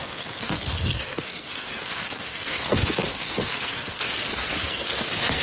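Rustling and crinkling of rice plants and grass being brushed and pushed through, with scattered light clicks and a few soft thumps.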